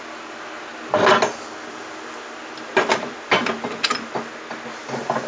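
Steel parts of a T56 transmission main shaft assembly clanking on the press plates as the freed shaft and its second gear and synchronizer stack are handled: one loud, ringing metal clank about half a second in, then a run of lighter clicks and knocks.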